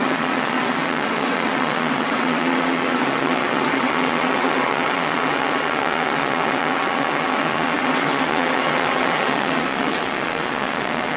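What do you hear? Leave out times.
Volvo B10BLE single-deck bus's rear-mounted diesel engine and driveline heard from inside the saloon while under way.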